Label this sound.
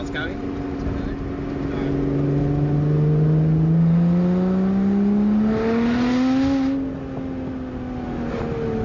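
car engine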